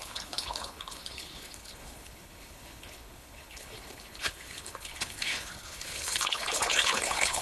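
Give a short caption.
Old gear oil draining in a thin stream from the open drain plug of a Lada Priora's manual gearbox and splashing into a metal basin below.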